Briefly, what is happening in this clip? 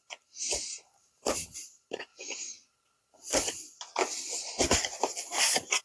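Handling and unsealing a small cardboard product box: scattered knocks and taps.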